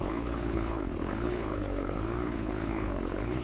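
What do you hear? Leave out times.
Yamaha YZ250F four-stroke single-cylinder dirt bike engine being worked on and off the throttle.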